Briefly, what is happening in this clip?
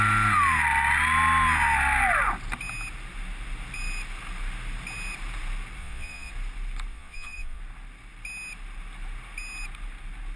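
Kyosho Stratus 2000 model airplane's motor and propeller running steadily at high power, heard close up from the nose.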